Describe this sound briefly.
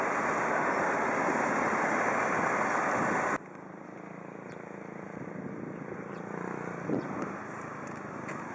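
Traffic and wind noise heard while cycling.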